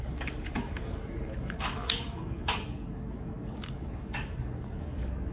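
Light clicks and taps from hands working a pair of thin wires and a soldering iron, about six in all with the sharpest a little over one and a half seconds in, over a steady low background rumble.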